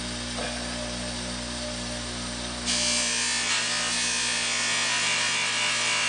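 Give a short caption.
A bench grinder fitted with a buffing wheel runs with a steady hum.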